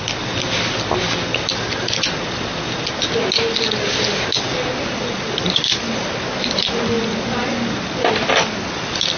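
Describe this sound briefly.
Hard plastic Lego pieces clicking and clacking as they are handled and fitted together: scattered short sharp clicks.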